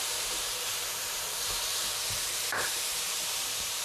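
Diced fresh tomatoes sizzling in hot oil with onions and spices in a frying pan as they are stirred with a wooden spatula: a steady hiss, with one sharp knock a little over halfway through.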